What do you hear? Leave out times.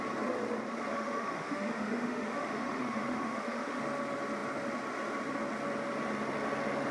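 Vitamix blender running steadily, its motor whining at one even pitch over the churning of a thick chickpea hummus in the jar.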